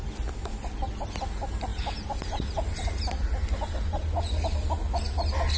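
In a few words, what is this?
train horn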